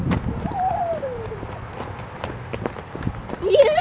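Running footsteps on a dirt path and pavement, irregular quick steps. A high voice calls out in a long falling tone about a second in, and a high voice cries out again near the end.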